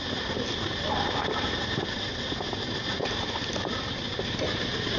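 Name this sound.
ambience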